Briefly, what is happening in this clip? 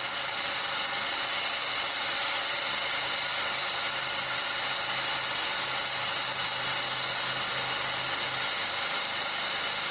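Homemade wood lathe running steadily, its electric motor and belt drive humming, while a turning chisel scrapes and cuts a spinning wooden baluster.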